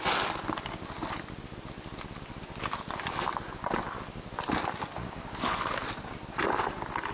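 Footsteps of a hiker climbing steps with timber risers and dry fallen leaves on the treads, the leaves rustling and crackling underfoot in irregular clusters.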